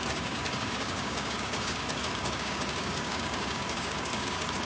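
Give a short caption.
1963 Claeys combine harvester at work cutting buckwheat, its engine, cutter bar and threshing machinery running together in a steady, noisy clatter, going smoothly.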